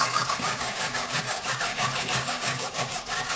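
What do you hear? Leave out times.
Rapid rasping strokes of a hand tool scraping crusted rust off an excavated early-medieval iron axe head.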